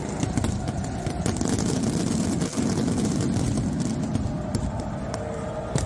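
Dense roar of a stadium crowd, with several sharp firework cracks at irregular moments.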